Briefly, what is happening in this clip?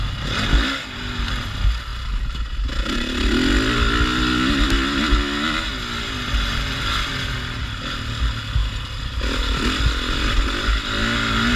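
Dirt bike engine being ridden around a motocross track, revving up and down again and again as the rider works the throttle and gears, heard from a camera on the bike.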